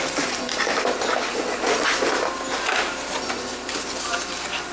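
Paper rustling and crinkling as a small wrapped gift is unwrapped by hand, in irregular bursts with a louder crackle about three seconds in.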